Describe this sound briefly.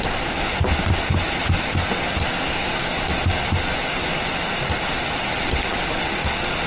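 Scattered, irregular clicks and taps of a computer mouse and keyboard in use, over a steady faint background hiss.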